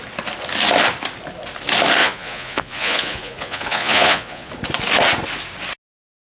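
Kitchen knife slicing through a bundle of Korean mustard greens (gat) on a wooden cutting board, about five cutting strokes roughly a second apart. The sound stops abruptly near the end.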